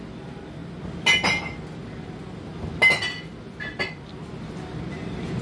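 Glasses and dishes clinking: two sharp clinks about a second and three seconds in, then two lighter ones soon after, over a low steady background hum.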